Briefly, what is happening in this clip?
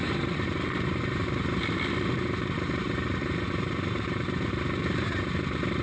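Suzuki LTR 450 quad's single-cylinder four-stroke engine idling and running at low speed, picked up by a camera mounted on the quad.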